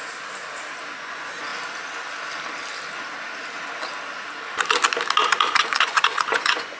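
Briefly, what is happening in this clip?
A metal spoon stirring thick chili sauce in a glass mug.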